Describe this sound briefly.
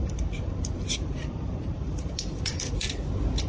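Irregular small, sharp clicks and ticks from hands handling a pipe inspection camera's push-rod cable and stainless steel camera head, over a low steady rumble.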